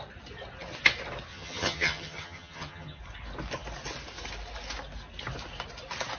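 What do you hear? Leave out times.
Old newsprint pages rustling and crackling as they are leafed through by hand, a string of irregular soft paper flicks.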